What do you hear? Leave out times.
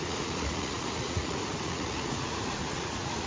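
A steep forest stream's whitewater cascade pours over boulders in a steady, loud rush.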